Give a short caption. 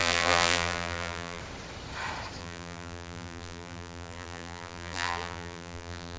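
Water splashing in a small river as an animal swims.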